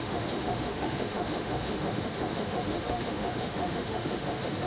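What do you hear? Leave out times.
Wire-processing machinery running steadily as wire feeds through roller guides.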